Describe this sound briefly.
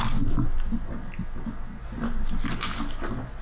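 Thick slime kneaded and folded by hand, a clay layer being worked into a clear slime base.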